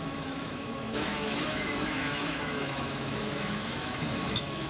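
Two-stroke kart engine running, its buzz stepping up louder about a second in.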